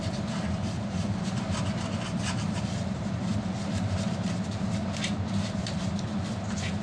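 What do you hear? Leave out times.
A steady low mechanical hum, like a fan or blower running, with a few faint clicks and handling noises scattered through it.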